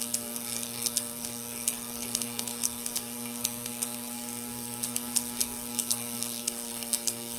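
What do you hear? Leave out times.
Miniature alcohol-fired vertical-boiler toy steam engine running: a steady hum over a sizzling hiss with many small crackling ticks from the boiling water and burner.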